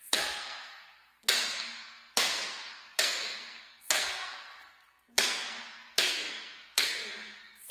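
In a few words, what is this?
tap shoe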